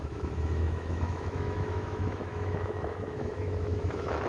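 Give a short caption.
Riding pillion on a motorcycle taxi through city traffic.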